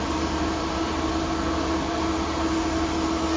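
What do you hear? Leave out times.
Steady drone of an electric blower fan, with a strong even hum.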